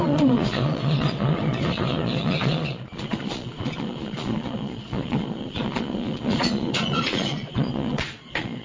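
Steady rushing noise of a coal forge fire with light clinks of tongs, then, about seven and a half seconds in, a few sharp hammer strikes on hot steel on an anvil.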